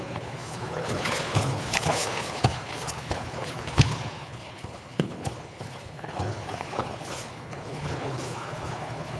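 Two grapplers scuffling on gym mats: shuffling bodies and feet with a series of sharp thuds and slaps, the loudest about three and a half seconds in, as the standing exchange goes to the ground.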